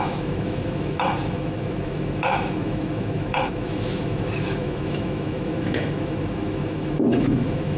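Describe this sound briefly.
Kitchen knife slicing crab sticks on a wooden cutting board.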